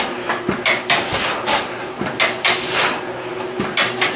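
A leg extension machine worked through a heavy rep: short hissing sounds about once a second, with light clicks and knocks from the machine.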